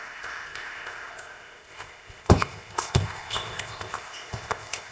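Crowd applause dying away, then a table tennis rally begins about two and a half seconds in: the ball clicks sharply off the rackets and the table in a quick back-and-forth, with low thumps from the players' footwork.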